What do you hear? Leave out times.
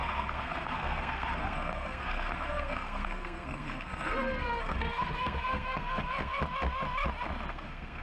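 Pro Boat Blackjack 29 RC catamaran heard onboard at full throttle: a loud rush of water against the hull with a motor whine that wavers in pitch.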